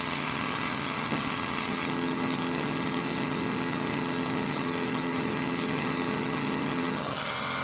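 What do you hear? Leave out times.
Steady machine hum with several fixed tones.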